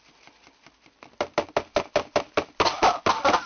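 Cardboard box of washing soda being shaken and tapped over a plastic tub to empty out the last of the powder: a fast, even run of knocks, about seven a second, starting about a second in and growing louder.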